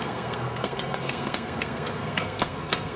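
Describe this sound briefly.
Steady city street traffic noise with a low hum.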